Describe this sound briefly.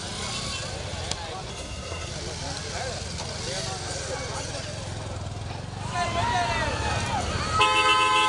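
Vehicle horns honking in long blasts several times over the steady rumble of motorcycle engines and shouting voices.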